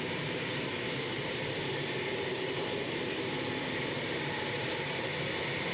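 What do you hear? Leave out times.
Newly built single-cylinder vertical steam engine running, a steady mechanical noise with hiss.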